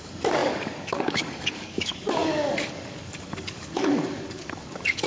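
Tennis rally on a hard court: a serve, then racket strikes on the ball back and forth, about one every second to second and a half. A player grunts with two of the shots.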